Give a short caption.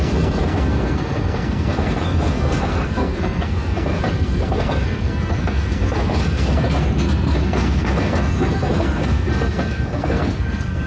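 A freight train of covered hoppers and boxcars rolls past close by: a steady rumble of steel wheels on rail, with rapid clicking as the wheels cross the rail joints.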